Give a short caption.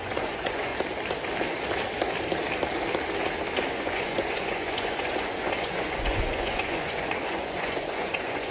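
Applause from the seated chamber: many hands clapping in a steady, even patter for the whole pause.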